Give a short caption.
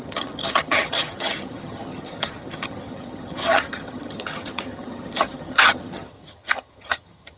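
Dry onion skin crackling as it is peeled by hand, and a chef's knife chopping onion and red bell pepper on a plastic cutting board: sharp knocks in irregular runs.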